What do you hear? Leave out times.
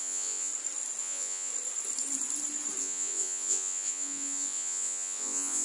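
Evening rain falling as a steady hiss, under a continuous high-pitched insect drone.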